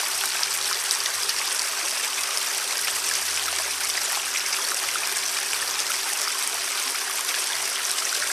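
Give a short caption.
Steady rushing of a flowing stream.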